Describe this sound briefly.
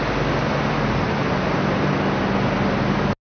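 Steady rush of river water running fast over rocks and rapids.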